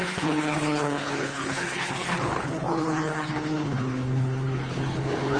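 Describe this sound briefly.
Porsche 991 RSR race cars' naturally aspirated flat-six engines at full race pace, pitch climbing through the gears and dropping on shifts and braking as the cars pass, several times over.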